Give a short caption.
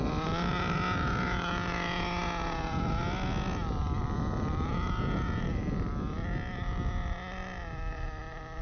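The 4.6 cc two-stroke nitro engine of an HPI Savage X 4.6 RC truck running, its pitch rising and falling, with louder, rougher stretches. It is on its break-in tank, run gently and set rich.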